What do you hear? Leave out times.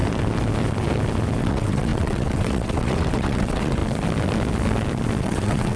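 3DR Solo quadcopter hovering, its motors and propellers giving a steady hum, heard through the camera slung beneath it and mixed with wind rushing over the microphone.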